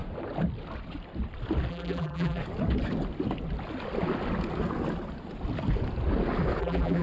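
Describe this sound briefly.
Wind buffeting the microphone and water slapping against a boat's hull, with scattered knocks and handling noise on deck.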